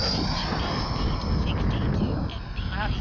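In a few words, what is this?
RC jet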